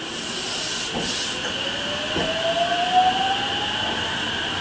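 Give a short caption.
Kuroshio limited express electric train pulling out of the station and accelerating away.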